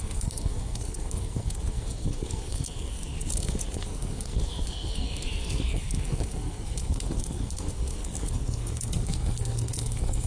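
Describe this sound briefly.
Campfire crackling.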